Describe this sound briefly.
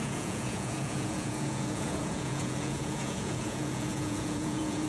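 Heavy harvesting machinery running steadily: a constant engine drone with a dense mechanical rush and a few unchanging hum tones.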